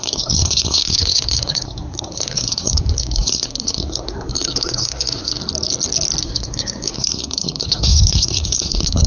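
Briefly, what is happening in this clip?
Hands rubbing through hair and over the scalp in a head massage: repeated rustling strokes.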